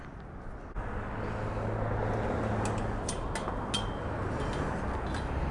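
Steady rushing wind noise on the phone microphone, with a few light metallic clicks and rattles from a chain-link gate's latch being worked by hand midway, and a low bump of handling near the end.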